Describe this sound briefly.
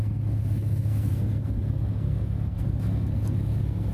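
A steady, loud, low engine drone that holds one even pitch without rising or falling.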